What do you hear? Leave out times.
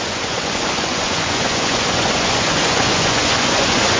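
Small waterfall spilling over a rock ledge into a shallow creek: a steady close-up rushing and splashing of water, picked up by a shotgun mic held over the falls.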